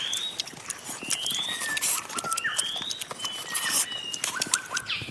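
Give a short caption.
An animal calling.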